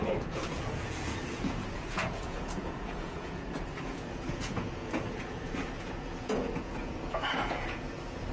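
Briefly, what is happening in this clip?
Irregular knocks and clunks of hands working inside a clothes dryer's sheet-metal cabinet while the new drum belt is fitted around the drum and pulley, over a steady low rumble.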